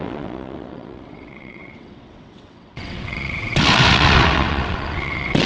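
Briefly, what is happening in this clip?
Raccoon Fireworks Holy Nishiki canister shells bursting.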